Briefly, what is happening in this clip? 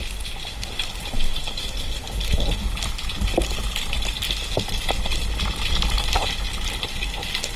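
Underwater ambience recorded by a camera in its housing: a steady, faint crackling hiss.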